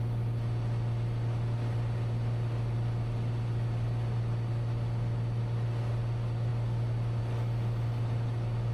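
Cessna 182's piston engine and propeller heard in the cabin in flight: a steady, unchanging low drone.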